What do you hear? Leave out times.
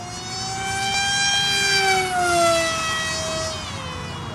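Electric motor and pusher propeller of a FunJet radio-controlled model jet in flight, giving a high-pitched whine.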